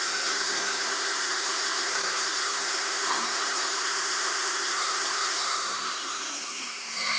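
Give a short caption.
Table saw running.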